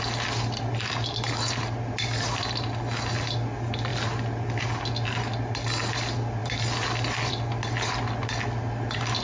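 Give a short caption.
Wooden spoon stirring almonds, pistachios and cashews around a wok as they roast, the nuts clicking and rattling against the pan.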